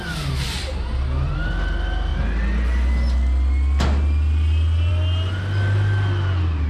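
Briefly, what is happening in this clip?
Garbage truck engine revving up and down.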